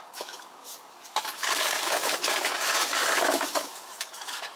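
A packet rustling and crinkling as it is handled and opened. It is a dense rustle for about two seconds, starting about one and a half seconds in, with lighter rustles and clicks around it.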